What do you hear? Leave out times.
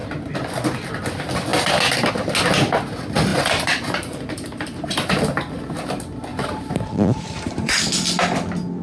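Clear plastic blister packaging crinkling and crackling as it is handled and lifted, with the plastic balls in it rattling.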